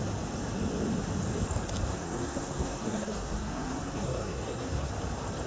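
Wind rumbling unevenly on the microphone outdoors, with a high, thin insect buzz that comes in about one and a half seconds in and stops a second and a half later.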